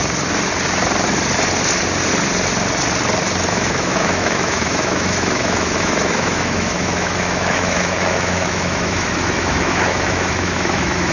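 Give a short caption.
Airbus H225 (EC225LP) twin-turbine helicopter hovering close overhead and lifting a slung load. Its rotor and engines run loud and steady, with a thin high turbine whine over the rotor noise.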